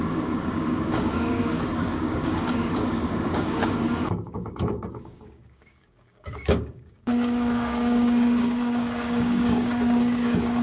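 Immersion (stick) blender puréeing cooked cherry tomatoes in a skillet into a smooth sauce: its motor runs with a steady hum for about five seconds and stops. After a pause with a single knock, it runs again for about four and a half seconds and cuts off suddenly.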